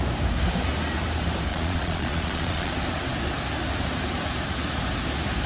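Mark 7 touch-free car wash gantry spraying the spot-free rinse from its overhead jets onto a pickup: a steady hiss of water spray over a low hum.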